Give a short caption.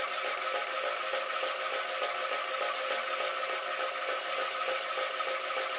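NEMA 17 stepper motor turning the belt-driven taping ring of a wire-harness wrapping machine, running steadily: a continuous mechanical whir with a faint steady whine and fine rapid ticking.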